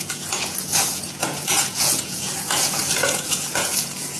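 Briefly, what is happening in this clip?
Dough being kneaded by hand in a stainless steel bowl: irregular knocks, clatters and scrapes of the steel bowl as the dough is pressed and turned in it, with a few louder knocks.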